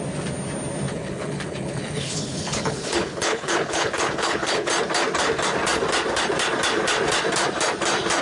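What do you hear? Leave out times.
Bradley power hammer working: a steady mechanical hum.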